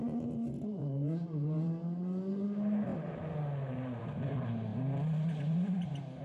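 Ford Fiesta rally car engines at full throttle. The pitch climbs through each gear and drops at each shift, switching to a second car about three seconds in.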